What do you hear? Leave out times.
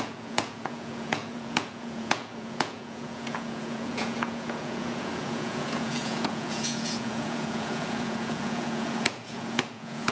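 Chef's knife striking cooked lobster claws wrapped in a towel on a cutting board to crack the shells.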